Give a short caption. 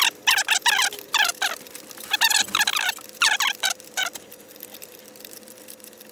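Hand work inside a scooter's front cowl: several short bursts of rapid, squeaky clicking from a tool and from plastic and wiring being handled, over a faint steady hum.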